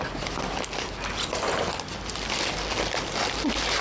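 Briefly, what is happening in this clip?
Rustling and crinkling of a white foam wrapping sheet and thin plastic as a small device is unpacked from a cardboard box, with scattered light clicks and crackles.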